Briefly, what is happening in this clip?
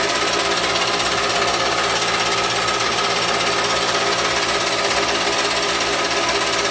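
Home movie projector running: a steady, even mechanical chatter and whir from the film-advance mechanism.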